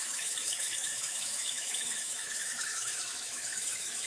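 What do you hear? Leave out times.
A tap running a steady stream into a bathroom sink, the water splashing on the basin and draining away.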